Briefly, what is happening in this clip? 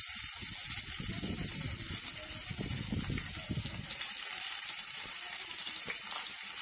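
Chopped onions dropped into hot oil with frying garlic in a kadai.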